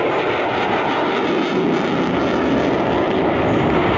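Loud, steady jet noise from an F/A-18 Super Hornet's twin engines in afterburner as it climbs away.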